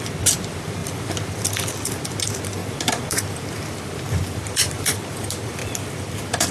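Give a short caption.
Small metal parts of a cordless drill driver's clutch and gear assembly clicking and clinking as they are handled and fitted, in scattered, irregular sharp clicks.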